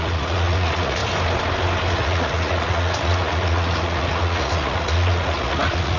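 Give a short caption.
Steady low hum and hiss of room noise in an eatery, with a few faint clicks.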